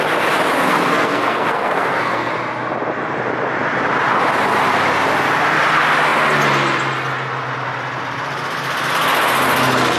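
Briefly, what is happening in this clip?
A stream of cars, older Australian sedans and utes among them, driving past one after another at close range, each engine's note rising and fading as it goes by, along with tyre noise on the road.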